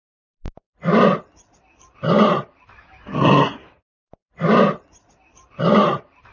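Kangaroo calls: six short, rough calls, each about half a second long, repeating about once every 1.2 seconds.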